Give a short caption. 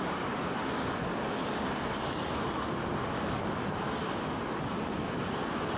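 Boeing 777-300ER's two GE90-115B turbofan engines running at low taxi power, a steady jet rumble that holds even throughout.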